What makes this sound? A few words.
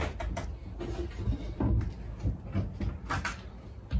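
concession window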